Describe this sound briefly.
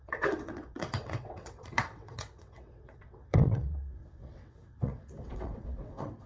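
A run of clicks and rattles as a plastic mouthwash bottle is handled and capped.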